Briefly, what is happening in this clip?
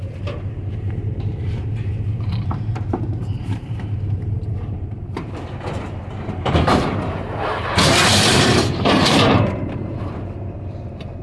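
Stainless steel scrap being shifted around a pickup truck bed: scattered metal knocks and clanks.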